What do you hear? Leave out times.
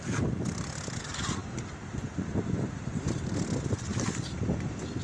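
Wet cement mortar being slapped and pressed by gloved hands onto steel wire mesh inside a large steel pipe, with a few short scraping slaps. Under it runs a steady low rumble.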